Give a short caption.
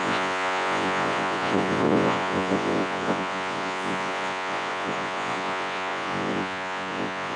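Pair of Finnish Dv15 and Dv16 diesel-hydraulic locomotives running through a rail yard, their engines heard steadily over scattered clanks and knocks of wheels on the track.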